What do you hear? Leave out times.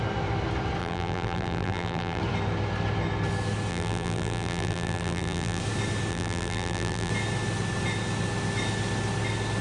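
Diesel-electric locomotive running steadily, heard from inside its cab as the train moves, a constant low drone with a steady higher hum over it.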